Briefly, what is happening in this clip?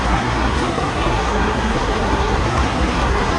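Steady rush of a fast-flowing river, an even noise with no breaks.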